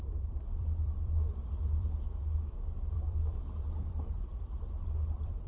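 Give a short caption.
A 2000 Sea Ray 340 cruiser's engines idle in neutral as the boat drifts, giving a low steady rumble.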